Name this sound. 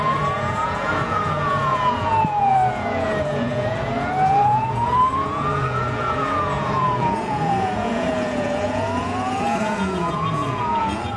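siren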